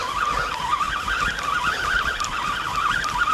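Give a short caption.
Shimano Sedona 6000 spinning reel being cranked, a steady wavering whir, as a hooked fish is reeled in on a feeder rod.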